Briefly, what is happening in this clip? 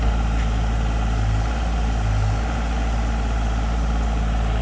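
Sany SY35U mini excavator's diesel engine running steadily as it digs a trench, the engine note swelling briefly a few times under the work.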